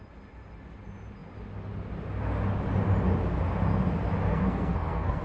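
Diesel passenger train passing at speed beneath a bridge. The engine drone and wheel-on-rail rumble build over about three seconds, then hold loud as the carriages go by.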